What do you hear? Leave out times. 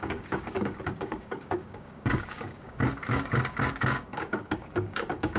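Hydroponic nutrient solution being stirred by hand in a bucket.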